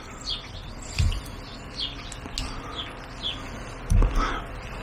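Carving knife cutting small notches into a wooden dowel: a few sharp clicks and low bumps as the blade and wood are worked, with birds chirping in the background.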